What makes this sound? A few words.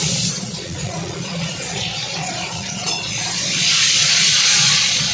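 frying food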